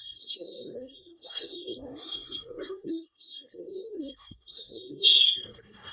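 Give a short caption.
Doves cooing over and over in an aviary, with birds chirping high above them.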